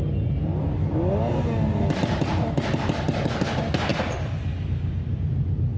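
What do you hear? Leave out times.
Car engine running steadily at low speed, heard from the open cockpit of a convertible, a constant low drone.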